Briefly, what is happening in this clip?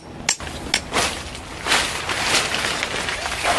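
A hammer driving a tent stake into the ground.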